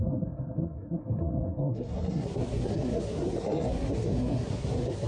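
Thunder rumbling. About two seconds in, a steady hiss of rain comes in on top of it.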